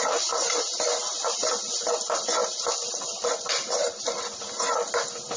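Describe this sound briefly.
A spoon stirring and scraping grated raw banana in a metal pan over the flame, with frequent quick clinks against the pan over a steady sizzle.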